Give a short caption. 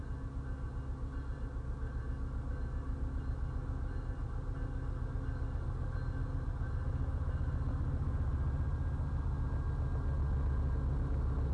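Amtrak GE P42DC diesel locomotive approaching on the track, its engine's low, pulsing rumble growing steadily louder as it nears.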